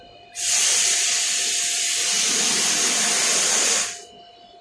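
A loud, steady hiss starts suddenly about half a second in and dies away about three and a half seconds later, over a faint steady hum.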